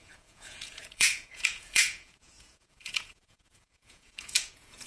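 Sharp clicks from a stick lighter being handled and triggered: three close together about a second in, then two fainter ones.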